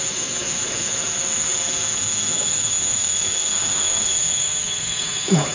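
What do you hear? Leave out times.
Crickets chirring in a steady, high-pitched night chorus.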